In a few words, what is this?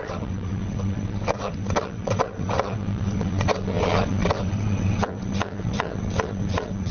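knife chopping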